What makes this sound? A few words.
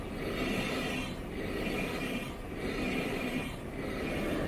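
passenger train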